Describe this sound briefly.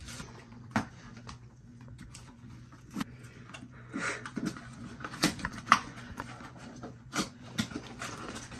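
Scattered rustling and crinkling of tissue paper and a paper gift bag being handled, with a handful of sharp clicks.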